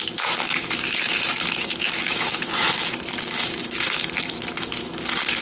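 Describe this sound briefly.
Thin plastic wrapper of an individually wrapped cheese slice crinkling as it is unwrapped and peeled off.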